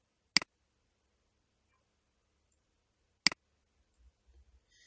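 Two sharp computer-mouse left-button clicks, about three seconds apart, with near silence between them.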